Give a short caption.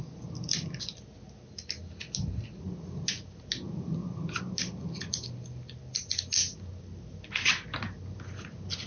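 Small steel tailstock parts and hand tools being handled and fitted on a workbench: a scattered run of light metallic clicks and clinks.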